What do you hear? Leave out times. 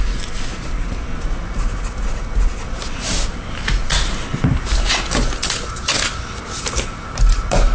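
Trading cards being handled: scattered soft clicks and taps at irregular intervals as cards are flicked through a stack and set down.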